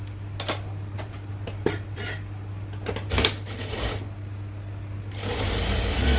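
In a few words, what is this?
sewing machine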